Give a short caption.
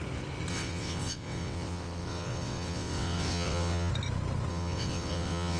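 Road traffic going by: a low engine rumble that swells and fades several times. A few short clinks of chopsticks and a spoon against a ceramic soup bowl come through it.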